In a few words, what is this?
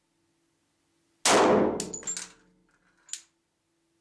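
pistol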